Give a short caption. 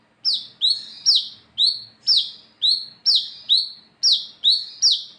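Brown-throated sunbird (kolibri kelapa) calling its 'wiceh' call.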